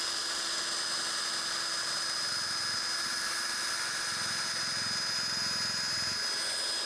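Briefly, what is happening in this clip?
Cordless drill running steadily, spinning a swift nut attachment that winds a nut down a long M8 threaded bar, with a held motor whine.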